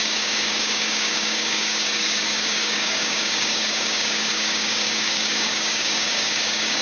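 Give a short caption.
Homemade impact rice huller running: the electric motor and belt-driven impeller give a steady hum under a continuous hiss of rice grains being thrown through the machine. The motor holds its speed under the load of the rice.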